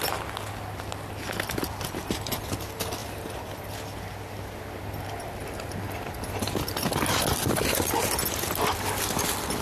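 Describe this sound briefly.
Footsteps crunching and scuffing on dry dirt and scrub, in two busy bursts.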